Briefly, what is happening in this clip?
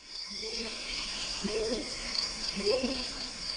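Tropical forest at night: a steady, pulsing chorus of insects.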